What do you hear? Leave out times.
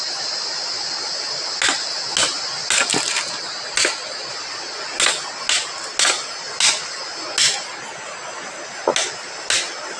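Machete chopping a small green wooden pole: a string of sharp, irregular blows, some coming in quick runs of two or three.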